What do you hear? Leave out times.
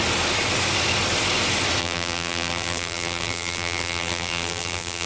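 Purpose-built last-making belt sanding machine running, its coarse 24-grit belt grinding a wooden shoe last.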